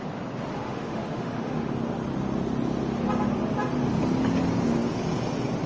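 Road traffic noise from scooters, motorcycles and cars moving together in dense traffic, heard from among them, over a steady engine hum. It grows slowly louder.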